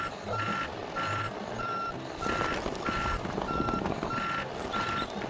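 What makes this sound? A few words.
reversing alarm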